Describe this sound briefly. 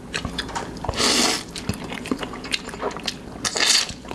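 A person slurping up sauce-coated instant noodles from chopsticks: about four loud wet slurps, with wet chewing and lip clicks in between.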